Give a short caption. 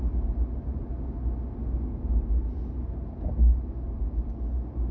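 Car driving on a city road: a steady low rumble of tyres and engine.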